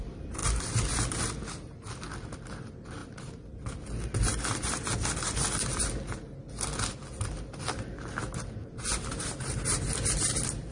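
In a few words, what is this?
paintbrush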